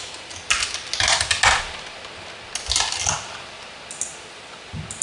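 Typing on a computer keyboard: a few short runs of keystrokes with pauses between them.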